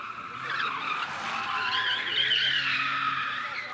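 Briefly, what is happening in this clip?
Rally sprint cars driven hard one after another through a tight turn: engines revving up and down through the gears.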